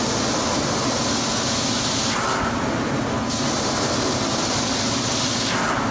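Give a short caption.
Carpet-cleaning extraction wand on hot-water extraction, hissing with suction and water spray over a steady low hum.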